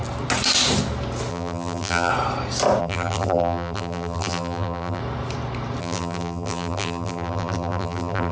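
Plastic pumpkin carving saw scraping and knocking inside a metal shower drain as a hair clog is dug loose, a few sharp clicks and short scrapes in the first half, over a steady low hum.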